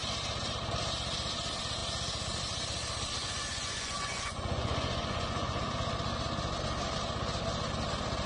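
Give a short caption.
Homemade circular saw bench running steadily, its spinning blade ripping planks of trembesi wood, with a constant mechanical drone and whine that shifts abruptly in tone a few times.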